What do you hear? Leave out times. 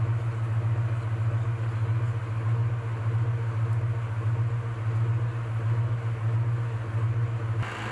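Tracked armored vehicle's engine idling, a loud steady low hum with a slight pulse.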